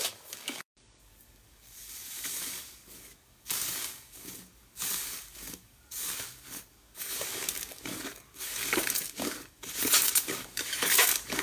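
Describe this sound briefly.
Slime being squeezed, stretched and torn apart by hand, a dense run of irregular crackles and pops.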